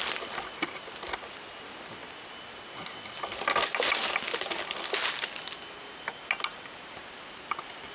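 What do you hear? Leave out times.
Steady, high-pitched drone of insects in the surrounding vegetation, holding one pitch, with a few sharp clicks and brief rustling now and then.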